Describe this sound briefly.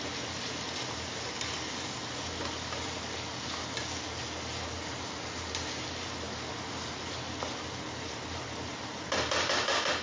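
Chicken, zucchini and grated carrot sizzling steadily in a frying pan while a spatula stirs them, with a few light knocks against the pan.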